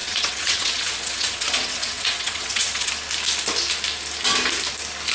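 Rabbitfish frying in a shallow pan of oil: a steady sizzle full of fine crackles and pops. A single louder knock about four seconds in.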